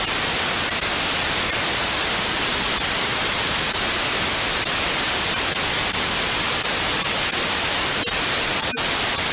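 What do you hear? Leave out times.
Steady white noise: an even, unchanging hiss, strongest in the high end.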